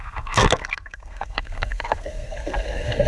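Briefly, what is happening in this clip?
Muffled underwater sound heard through an action camera's waterproof housing: a steady low rumble of water.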